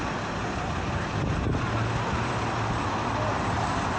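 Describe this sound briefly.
Traffic on a busy city street: cars and trucks passing.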